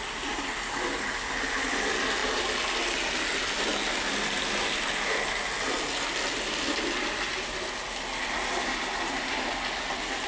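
N gauge model train running on the layout's track, a steady whirring rumble with no distinct clicks.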